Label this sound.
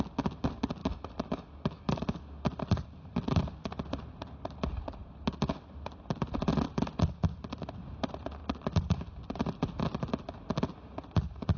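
fireworks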